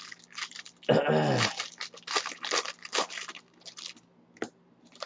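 Hands crinkling and tearing the plastic-foil wrapper of a baseball card pack, with a run of short crackles. About a second in, a loud short sound falls in pitch.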